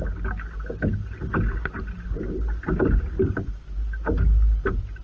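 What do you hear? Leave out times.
Water slapping and lapping against the hull of a small open boat on choppy water, with many irregular knocks over a steady low rumble.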